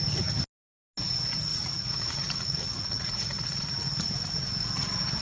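Outdoor forest ambience: a steady low rumble under an even, high two-note insect drone. About a second in, the sound cuts out completely for half a second.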